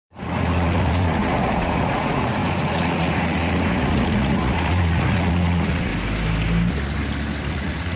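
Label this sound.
traffic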